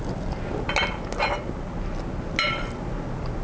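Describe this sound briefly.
Close-miked chewing of spiced catfish with rice and raw vegetables, with about eight short wet smacks and crunches at uneven intervals. A steady low hum runs underneath.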